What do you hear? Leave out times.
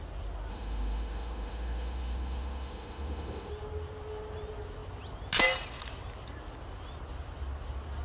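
One sharp crack of a PCP air rifle shot at a paper target 70 metres off.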